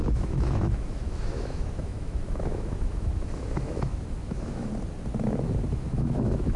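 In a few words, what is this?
wind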